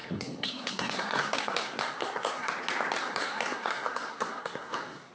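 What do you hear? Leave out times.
Congregation applauding.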